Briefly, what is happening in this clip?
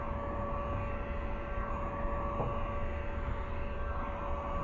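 Heat gun running steadily, a fan hum with a steady whine, as it is moved over window tint film to heat out an air bubble.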